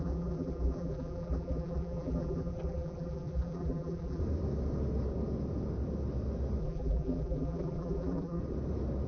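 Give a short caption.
Diamond DA40 single-engine plane's engine and propeller at reduced power, a steady low drone heard in the cabin through the flare and landing roll.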